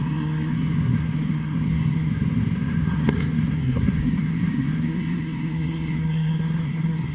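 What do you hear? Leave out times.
1980 Honda GL1100 Gold Wing's flat-four engine idling during warm-up from a cold start, its freshly rebuilt carburettors in synch.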